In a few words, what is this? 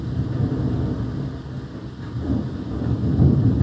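thunder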